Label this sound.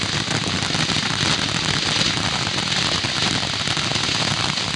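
firework fountain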